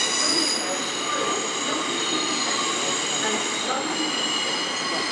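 Wheel flange squeal from a Class 150 Sprinter diesel multiple unit rounding the curve into the platform: several high squealing tones held at once, over a low rumble.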